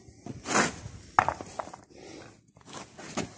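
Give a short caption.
Clanks, clicks and scrapes of steel gears and shafts being handled in a Taral M51 walking-tractor gearbox housing.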